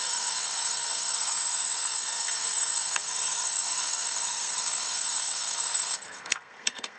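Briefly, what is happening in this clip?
Thermomix TM31 food processor running steadily at speed 4, mixing buttercream, with a high whine over its motor.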